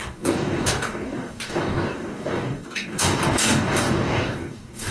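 Metal rotisserie spit and tray clinking and scraping against the wire racks of a countertop oven as they are lifted out. A handful of separate knocks and scrapes, the loudest a little past the middle.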